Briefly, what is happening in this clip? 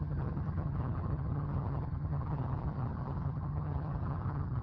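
Power catamaran running at speed on the open sea: a steady engine drone under the rush of water and wind against the hull.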